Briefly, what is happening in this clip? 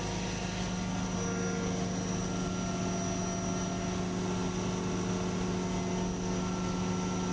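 Diesel engine of an XCMG 60-ton truck crane running steadily at a constant speed.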